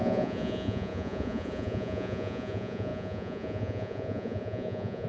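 Steady low rumble of vehicle noise in the background, with a short loud tone just after the start.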